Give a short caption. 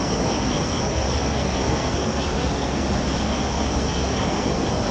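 Steady, high-pitched chorus of insects over a constant background hiss.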